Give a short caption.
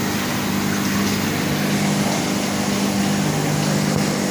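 Steady hum and hiss of running equipment in an aquarium hall, such as pumps and air handling.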